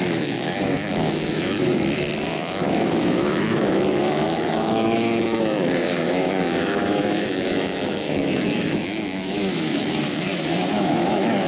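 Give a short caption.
Several modified 125cc four-stroke underbone motorcycles racing on a dirt motocross track, their engines revving up and down through the gears, with several engine notes rising and falling over one another.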